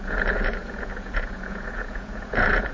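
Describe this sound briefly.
Bus engine and drivetrain humming steadily, heard from the driver's cab while driving, with short knocks and rattles that mostly come in pairs.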